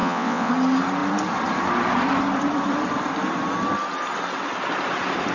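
An e-bike's 2000 W 52 V rear hub motor whining as it pulls away, its pitch rising over the first second and a half and then holding steady, with a fainter higher whine above it. Steady wind and road noise runs underneath.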